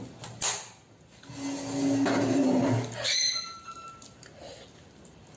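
A sharp clink about half a second in, then a mobile phone buzzing loudly for over a second, followed by a short high chime: an incoming message alert.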